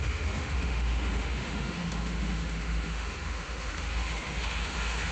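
Hornby Dublo 2-6-4 tank locomotive running slowly on three-rail metal track: a steady low hum from its electric motor along with the rolling of metal wheels on the rails.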